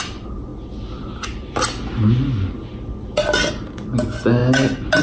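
Table knife scraping and clinking against the inside of a metal tuna can, scooping spicy red pepper tuna out in a series of sharp clicks and scrapes.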